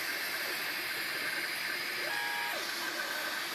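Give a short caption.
FDM 3D printer at work: a steady fan hiss.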